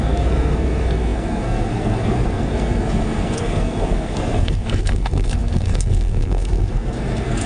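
Steady low road and engine rumble of a moving car, heard from inside the cabin, with a few light clicks about four and a half seconds in.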